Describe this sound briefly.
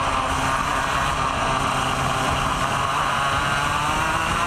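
Two-stroke racing kart engine at speed, heard from on board.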